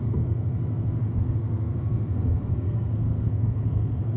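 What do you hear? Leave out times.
Cummins ISL9 inline-six diesel of a 2010 NABI 40-foot suburban transit bus heard from inside the passenger cabin, running under load with a steady deep drone.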